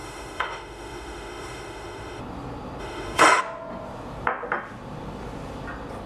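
Espresso-prep gear handled on the counter: a light click, then a sharp metallic knock with a brief ring about three seconds in, followed by two quick clicks about a second later.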